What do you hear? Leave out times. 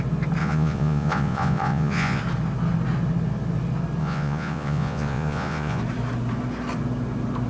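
Eggs being handled in a cardboard egg carton.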